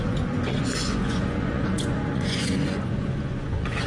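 Eating sounds close to the microphone: chewing and mouth noises, and fingers mixing rice against a steel plate. A few short sharper noises come about a second in and again around two to three seconds in, over a steady low hum.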